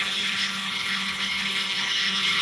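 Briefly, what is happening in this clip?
Small mini rotary tool (Dremel-style) running at a steady pitch as its grinding bit sands down the edge of a boost gauge part a little at a time.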